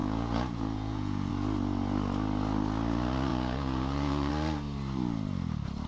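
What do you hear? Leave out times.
KTM Duke 250's single-cylinder engine running with its silencer removed, an open, unmuffled exhaust note while under way.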